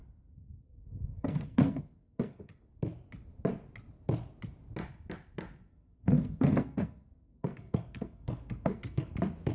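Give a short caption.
A child drumming with sticks on an improvised kit of plastic sleds and a round plastic lid: fast runs of thunks and taps, broken by a couple of short pauses.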